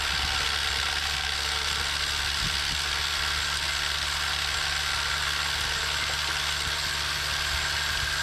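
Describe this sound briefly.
Scale RC vibrating screener running: a steady rattling mechanical whir from its small vibration motor and conveyor drive, with soil and stones rattling over the perforated screen deck.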